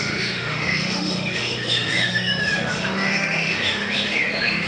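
Several white-rumped shamas singing at once: a dense tangle of overlapping whistles and rapid, varied phrases, with a low steady hum underneath.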